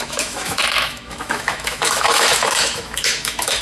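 Stiff clear plastic blister tray crackling and crinkling, with small irregular clicks, as action-figure accessory hands are popped out of it.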